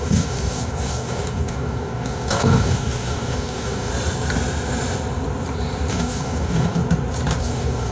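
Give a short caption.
A person eating quietly at a table.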